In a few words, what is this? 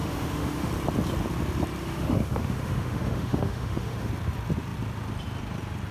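traffic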